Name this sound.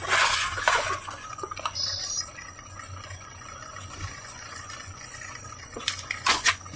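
handling noise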